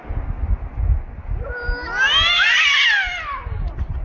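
A cat's drawn-out yowl, about two seconds long, rising and then falling in pitch, starting a little before halfway. It is a threat call between two cats squaring off against each other.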